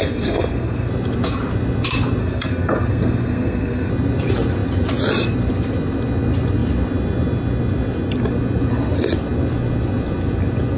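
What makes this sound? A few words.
spoon and bowl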